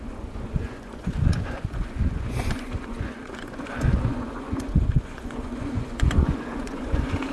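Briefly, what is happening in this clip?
Mountain bike riding over a dirt trail: tyres rumbling on the ground and the bike jolting over bumps in many dull thumps, with wind buffeting the camera microphone.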